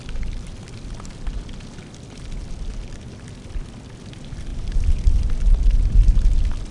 Maribor, Slovenija - Small pond in the middle of industry
Exploration of an almost abandoned industrial site - coming across a small pond with a fountain in the middle. Beautifully different and braking apart the other industrial noises.
Maribor, Slovenia, June 2012